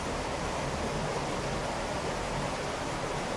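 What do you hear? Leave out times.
Rushing stream in a narrow limestone cave passage, running high after heavy rain, a steady rush of water.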